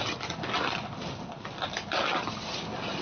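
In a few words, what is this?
plastic bag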